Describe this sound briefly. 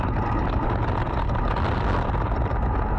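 Race kart's 100cc two-stroke engine running flat out at race pace, its pitch rising and falling repeatedly as it accelerates and lifts.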